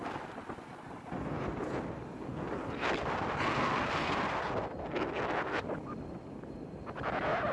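Wind buffeting the microphone of a handheld camera as a gusty rumble, swelling about one and a half seconds in, with stronger gusts in the middle and near the end.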